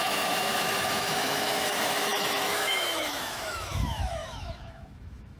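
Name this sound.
portable bandsaw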